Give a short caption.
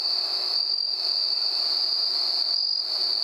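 Crickets chirring in a steady, high-pitched night chorus.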